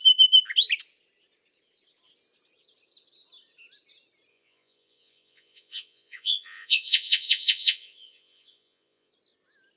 Wrabness Sound Safari
This is a 'sound safari' recorded at Wrabness Essex Wildlife Trust Nature Reserve, UK. The recording was made on the morning of 29/04/2022. This features some of the birds encountered, which are listed below with approximate timings:
00:00 Blackcap and Great Tit
01:28 Lesser Whitethroat
02:00 Common Whitethroat
02:46 Nightingale
03:42 Chiffchaff
04:52 Nightingale
07:07 Great Tit
The nightingales are different individuals heard at different locations.
Other species in the background include pheasant, green woodpecker, moorhen, wood pigeon and others.
Recorded with a parabolic mic and Zoom F6.
bird, birdsong, field-recording